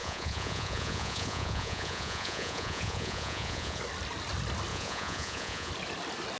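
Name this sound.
stream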